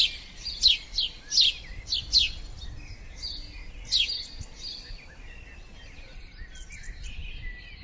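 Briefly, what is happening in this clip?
Several small birds chirping and twittering together over a low rumble.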